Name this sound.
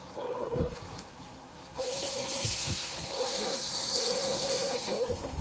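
steam locomotive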